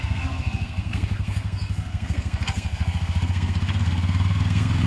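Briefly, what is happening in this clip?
Auto-rickshaw's small engine running, heard from inside the open passenger cabin as a low rumble. Its pitch rises a few times as it pulls away and accelerates through the gears, and it eases off a little later on.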